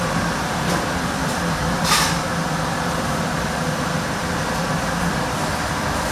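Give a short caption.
Steady mechanical roar and hum of a commercial kitchen's burners and ventilation.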